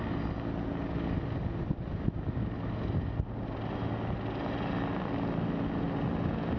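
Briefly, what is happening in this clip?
A steady engine drone with a low hum and a wash of noise over it.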